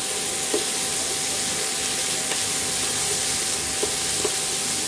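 Paneer tikka skewers sizzling in ghee on a hot flat tawa: a steady frying hiss, with a few faint clicks from the metal skewers being handled.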